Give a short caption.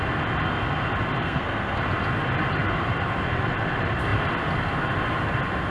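ÖBB class 4124 electric multiple unit running along the line, heard from the driver's cab: a steady rolling and running noise.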